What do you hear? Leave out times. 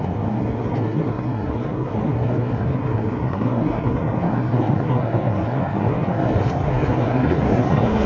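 Double-deck Trenord electric commuter train approaching through the tunnel and running into an underground station.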